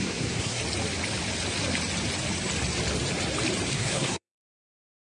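Steady rushing outdoor background noise on a camera microphone, with a few faint clicks, cutting off abruptly to silence near the end.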